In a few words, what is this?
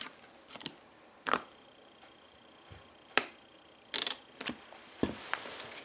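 plastic cup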